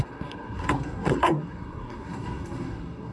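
A cluster of sharp knocks and clicks about half a second in, over street noise. Behind them, a pedestrian crossing push-button gives its short locator beep about every two seconds.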